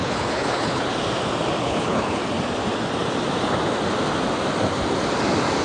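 Rough sea surging and breaking against a rocky shore: a continuous loud rush of surf that swells slightly.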